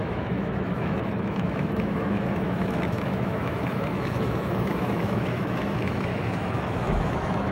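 Model diesel locomotive in Milwaukee Road colours rolling past close by, with a steady low hum of motor, gears and wheels on the track. The model carries no sound system, so this mechanical running noise is all it makes, heard over the steady noise of a busy exhibition hall.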